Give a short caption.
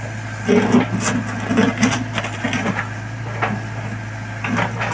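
Backhoe loader's engine running steadily while its bucket digs into soil and tree roots, with scattered cracking and crunching knocks.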